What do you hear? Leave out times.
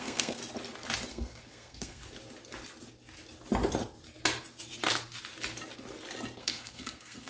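Blocks of Picsil gym chalk, plain and dyed, crushed and squeezed by bare hands: continual dry crunching and crumbling, with sharp snaps each time a block cracks apart.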